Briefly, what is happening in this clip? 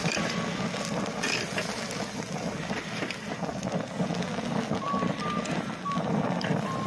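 Wood fire crackling under a wire grill, with metal tongs clicking against the grill as sausages are turned.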